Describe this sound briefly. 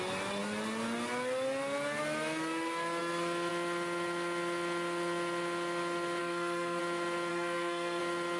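TOS Svitavy F2T-80 double-sided planer started up and running with no wood fed.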